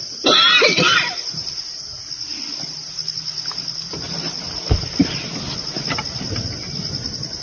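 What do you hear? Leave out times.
A steady, high-pitched chorus of insects.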